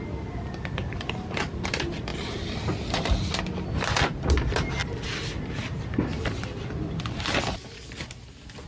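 Handling noise from an iPad being lifted out of its cardboard box and slid out of its protective paper wrap: rustling and scraping with a run of sharp clicks and taps, dying down about eight seconds in.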